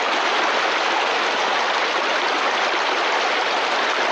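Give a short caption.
Mountain stream of glacial meltwater flowing: a steady, even sound of running water that does not change.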